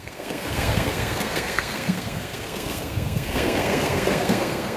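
Sea waves washing on a rocky shore, with wind buffeting the microphone.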